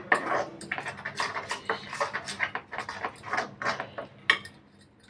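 Hand mixing gram-flour batter in a steel bowl: quick, irregular clicks and taps of fingers and glass bangles against the bowl and each other, dying away about a second before the end.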